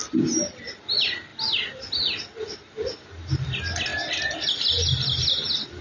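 Small birds calling: three quick falling chirps, then a fast trill of repeated high notes about two-thirds of the way through.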